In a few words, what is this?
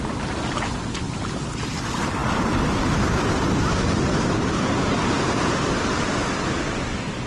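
ocean waves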